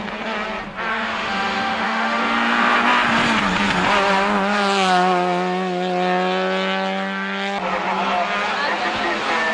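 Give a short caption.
Peugeot 106 rally car's four-cylinder engine running hard at high revs up a hillclimb, its note held high and steady for long stretches and dropping briefly several times at gear changes.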